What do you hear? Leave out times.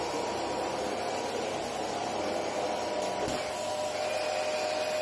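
A Dyson ball upright vacuum cleaner running on a carpet, picking up spilled powder.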